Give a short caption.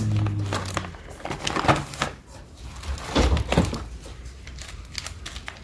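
Plastic and foil cat-food packaging crinkling and rustling as it is handled and moved around in a cardboard box, with scattered clicks and knocks.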